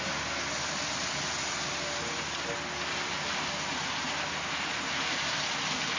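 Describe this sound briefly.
Steady machine drone of a Claas Lexion 740TT combine harvesting corn, its engine and threshing machinery running together.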